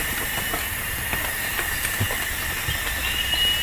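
Steady high-pitched insect chorus of a tropical forest, with a short high trill near the end, and faint scattered clicks and rustles of footsteps on dry leaf litter as a person walks through undergrowth.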